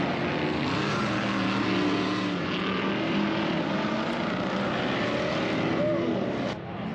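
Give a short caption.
Engines of Ultra4 4400-class off-road race cars running on a dirt course, their pitch rising and falling again and again as they accelerate and back off, with voices in the background.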